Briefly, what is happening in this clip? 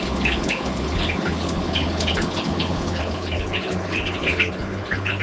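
Rain falling steadily: a constant rush with many small pattering drops.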